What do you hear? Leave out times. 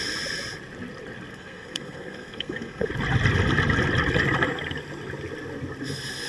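A scuba diver breathing underwater through a regulator.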